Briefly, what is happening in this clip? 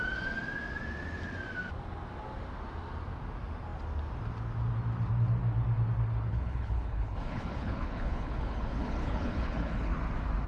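Outdoor town ambience with traffic noise, changing abruptly between short clips.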